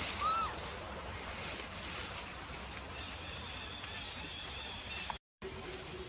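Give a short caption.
Steady high-pitched drone of insects in the forest, with faint scattered clicks and short squeaks underneath.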